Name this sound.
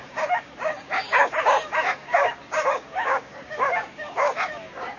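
dog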